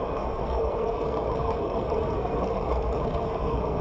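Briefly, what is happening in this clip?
Steady wind rumble and road noise from a moving bike, heard on a handlebar-mounted camera, with a constant hum underneath.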